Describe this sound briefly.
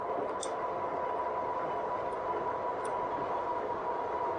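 2018 Rad Power Bikes RadMini electric fat-tire bike riding along: a steady high whine over a rolling hum.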